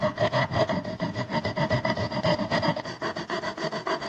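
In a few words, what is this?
file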